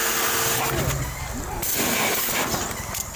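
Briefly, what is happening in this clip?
Pressure washer jet spraying water into a car's AC condenser fins: a steady hiss that stops and starts again several times as the trigger is released and pulled.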